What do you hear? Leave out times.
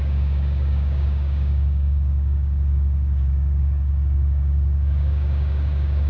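Heavy diesel earthmoving machinery running steadily, a deep constant drone.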